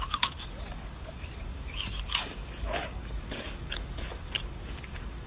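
Crisp meringue cookie crunching as it is bitten: a cluster of sharp crunches a little under half a second in, then quieter, scattered crunching as it is chewed.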